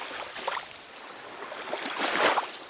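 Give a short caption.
Waves washing in.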